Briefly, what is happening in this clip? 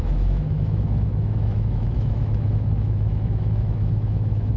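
Spits barge's diesel engine running with a loud, steady low rumble, its engine speed changing several times while the barge is manoeuvred through a lock chamber. A few short clicks stand out over it.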